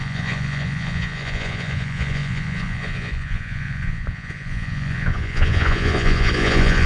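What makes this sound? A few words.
small engine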